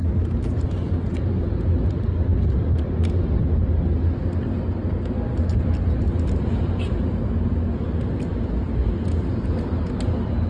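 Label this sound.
station rumble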